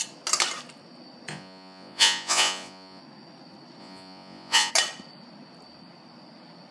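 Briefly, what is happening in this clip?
A metal spoon scraping and clinking against a stainless steel pan as ratatouille is spooned out.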